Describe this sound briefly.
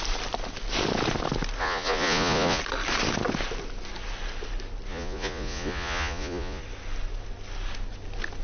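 Rustling of dry brush and crunching in snow as someone moves about picking berries by hand.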